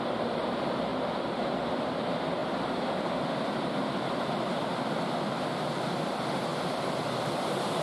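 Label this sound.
freight train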